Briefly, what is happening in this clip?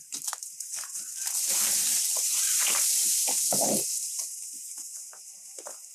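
Light rain falling during a garden walk, heard as scattered irregular ticks and crackles.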